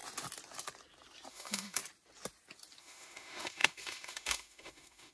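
Footsteps and brushing through dry leaf litter and undergrowth: irregular crackles and snaps of dry leaves and twigs, with a few sharper cracks near the middle.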